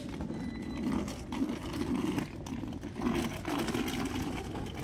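City street ambience: indistinct voices of passersby and general bustle, with irregular low murmuring and occasional light clicks.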